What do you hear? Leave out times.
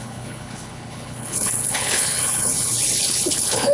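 Kitchen sink spray nozzle spraying water.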